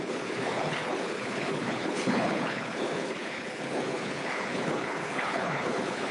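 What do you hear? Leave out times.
Steady clattering of paper-cup production machinery, with scattered knocks.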